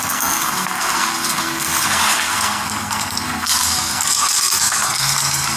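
Lo-fi experimental noise recording: a steady hiss with scattered clicks over faint low droning tones, then a louder, brighter burst of noise about three and a half seconds in.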